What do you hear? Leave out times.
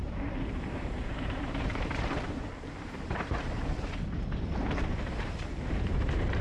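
Mountain bike descending a dirt trail at speed, heard from a helmet-mounted camera: wind rushing over the microphone and tyres rumbling over the dirt, with occasional knocks from bumps.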